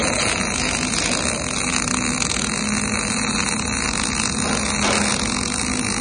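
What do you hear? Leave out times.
MIG welding arc burning steadily on steel plate: an even hiss with a faint low hum under it, unbroken while the bead is laid.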